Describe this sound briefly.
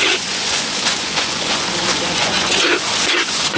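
Metal spatula scraping and clanking against a large wok as fried rice is stir-fried over a steady sizzle.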